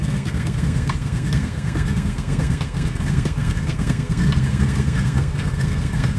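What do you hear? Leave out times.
Buick Regal G-body's engine running steadily at low revs with a deep exhaust as the car backs slowly down off a car-hauler trailer.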